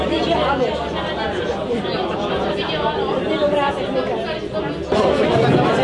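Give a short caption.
Many people talking at once around tables.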